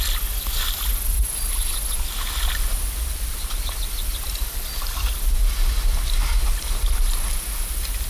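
Wind buffeting a body-worn camera's microphone, with rustling and footsteps through long wet grass at the water's edge. Near the end there is a short run of fast clicks.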